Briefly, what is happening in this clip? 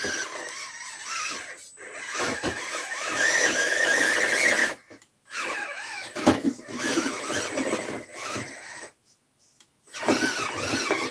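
Electric motor and gearbox of an RGT Bowler 1/10-scale RC crawler whining in stop-start bursts, the pitch rising and falling with the throttle. The tyres scrape on the wooden boards and dirt.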